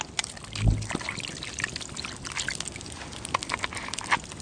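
Homemade stock being poured from a bottle into a cast-iron Dutch oven: a trickling pour with many small irregular splashes as it lands on meat and potatoes, and a soft low thump about a second in.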